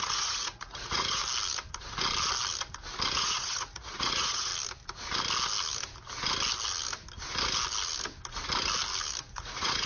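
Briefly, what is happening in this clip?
Small garden tiller engine being pull-started over and over.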